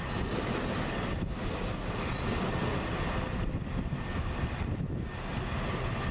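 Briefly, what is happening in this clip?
Metra commuter train's stainless-steel bilevel passenger cars rolling past close by, a steady noise of wheels on the rails.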